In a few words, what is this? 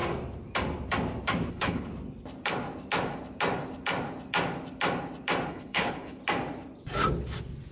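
hammer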